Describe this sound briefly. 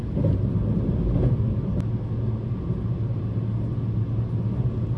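E653 series electric express train running at speed, heard from inside the carriage: a steady low rumble.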